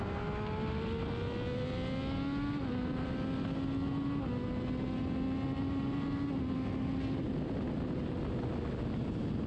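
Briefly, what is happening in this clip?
Triumph Daytona 675R's inline-three engine through a Yoshimura Alpha full exhaust, riding with heavy wind blast on the microphone.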